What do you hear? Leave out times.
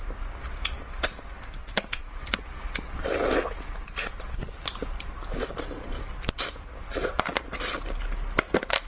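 Close-up mouth sounds of a person eating spicy braised fish: chewing, sucking and slurping.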